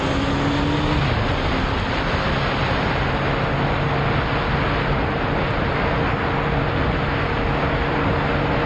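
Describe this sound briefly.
Yamaha Fazer motorcycle engine under way: it runs steadily.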